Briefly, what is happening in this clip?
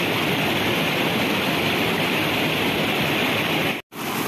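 Stream water rushing and splashing over rocks, a steady, even noise.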